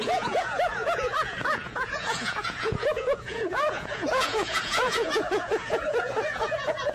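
Laugh track of several people laughing and snickering together, overlapping one another, fading near the end.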